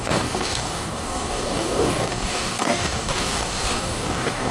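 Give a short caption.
Wind buffeting the microphone as a steady low rumble.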